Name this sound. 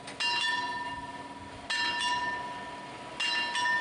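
crossing bell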